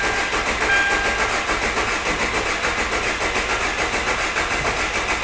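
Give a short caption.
Starter motor cranking the Hyundai D4CB four-cylinder diesel with the injectors unplugged, so it turns over steadily without firing, to build oil pressure before starting.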